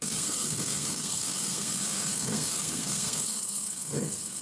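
Electric arc welder running a weld on steel: a steady crackling sizzle that starts suddenly.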